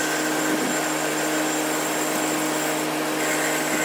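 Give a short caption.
Wood lathe running steadily while a turning gouge cuts into a spinning oak blank, shaping it round: a constant motor hum under continuous cutting noise.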